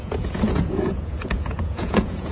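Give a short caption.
Wiring harness and corrugated cable conduit being handled inside a cardboard box holding a generator: scattered rustling, light knocks and clicks.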